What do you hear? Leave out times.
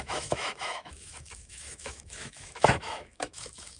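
Kitchen knife slicing through boiled horse meat on a wooden cutting board, in irregular sawing, scraping strokes with now and then a sharp knock of the blade against the board.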